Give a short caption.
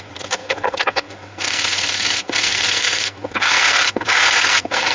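Plywood pieces rubbed back and forth by hand on a sheet of sandpaper laid flat on a table: a long series of short scratchy strokes with brief pauses between them.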